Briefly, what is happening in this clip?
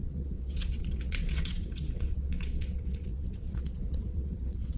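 Plastic piping bag crinkling and crackling as it is squeezed, with soft squishing as glue is piped onto slime.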